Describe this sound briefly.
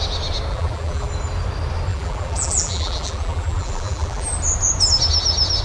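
Songbirds singing in a forest.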